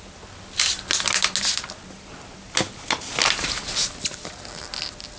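Plastic wood-glue bottle being squeezed over the boards: two spells of short crackling, sputtering bursts as glue and air push out of the nozzle, with a few sharp clicks about two and a half to three and a half seconds in.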